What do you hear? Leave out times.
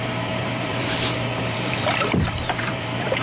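A hooked smallmouth bass splashing at the surface beside a kayak as it is played and reeled in, with scattered knocks and splashes.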